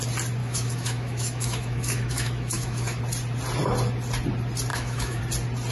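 Hands in thin plastic gloves kneading pizza dough in a glass bowl: repeated soft crinkling and sticky squishing, about three or four a second, with one louder thump about three and a half seconds in. A steady low hum runs underneath.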